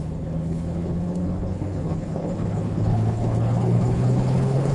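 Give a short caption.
1990 Jeep Comanche's engine accelerating, heard from inside the cab.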